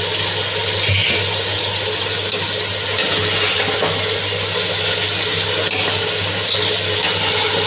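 Mutton and spices sizzling in oil in an aluminium pressure cooker, a steady hiss, with a few light clicks of a utensil against the pot as the contents are stirred.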